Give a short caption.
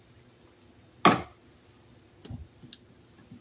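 A screwdriver driving a screw through a bell mounting plate into a metal electrical box.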